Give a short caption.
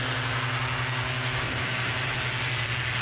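Tandem paramotor's engine and propeller running steadily at cruise power in flight, a loud, even drone.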